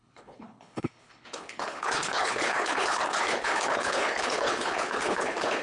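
Audience applauding, building up about one and a half seconds in and starting to die away near the end.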